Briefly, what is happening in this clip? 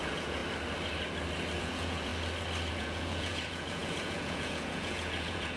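Class 52 'Western' diesel-hydraulic locomotive running its twin diesel engines as it draws a train slowly along the platform.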